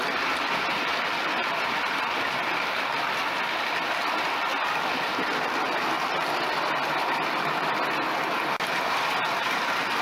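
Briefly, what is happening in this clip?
A long OO gauge model freight train hauled by a model 9F locomotive, rolling past on the track: a steady running noise of many wagons' wheels on the rails.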